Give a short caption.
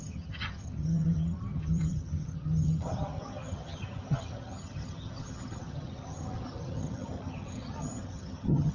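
Outdoor ambience of small birds chirping.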